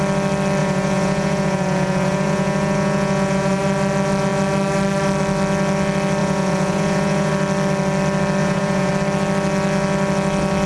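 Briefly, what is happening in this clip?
Multirotor drone's electric motors and propellers running as it hovers, picked up by its own onboard camera: a loud, steady hum of fixed pitch that wavers slightly now and then.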